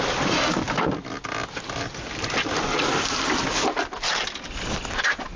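Cardboard box rustling and scraping as a Toro battery walk-behind lawn mower is lifted out of it, with several sharp knocks as the mower bumps the box.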